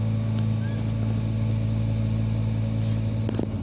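Steady low motor hum, like a small fan running, with two sharp clicks close together just before the end.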